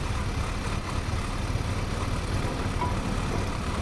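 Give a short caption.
Motorcycle engine running steadily at low speed, mixed with constant wind and road rumble.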